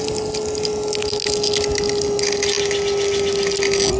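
Epoxy around a glued-in climbing bolt crackling and crunching in scattered clicks as the bolt is pulled under load, over a steady whine that dips slightly in pitch near the end.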